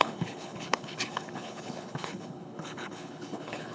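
Stylus writing on a tablet's glass screen: faint scratching with a few sharp taps, strongest about a quarter of a second and a second in, over quiet classroom room noise.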